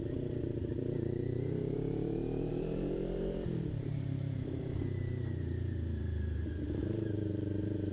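Sport motorcycle engine heard from the rider's seat while under way. The revs climb steadily for about four seconds, drop sharply as the rider shifts up, then climb again more slowly.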